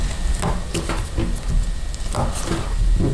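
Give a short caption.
Fingers picking and snapping small bits of cured RTV silicone off a silicone mould, with a few sharp clicks.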